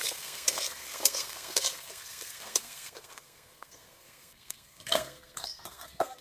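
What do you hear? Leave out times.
Wooden spatula stirring cooked rice flour in a metal pan of bubbling water, making rice-roti dough.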